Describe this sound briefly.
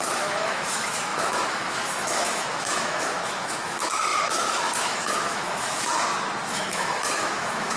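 Pickleball paddles hitting a plastic ball in a quick net rally: a string of sharp pops at uneven spacing.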